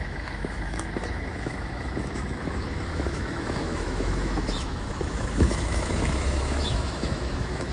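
Footsteps of a person walking on stone paving, over a low rumble of distant traffic that swells a little in the middle.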